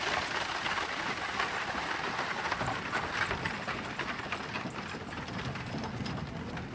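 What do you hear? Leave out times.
Horse-drawn stagecoach rattling and clattering along, a dense run of small clicks and creaks from its wheels and body, growing gradually fainter.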